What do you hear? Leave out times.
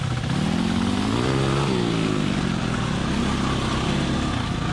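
Two-stroke engine of a Husqvarna 300 dirt bike ridden close up, revving up and down over and over as the rider works the throttle and gears.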